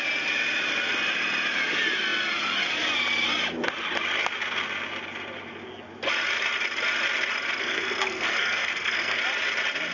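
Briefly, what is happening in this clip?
Competition off-road 4x4 working up a steep slope.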